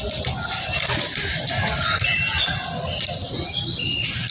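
Pigeons pecking grain from a feeder tray: scattered sharp beak taps and clicks, with a few faint short bird chirps now and then.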